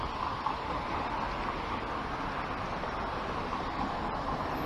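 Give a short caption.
Steady outdoor noise: an even rushing hiss over a low rumble, with no distinct events.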